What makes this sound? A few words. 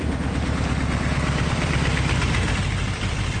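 truck engine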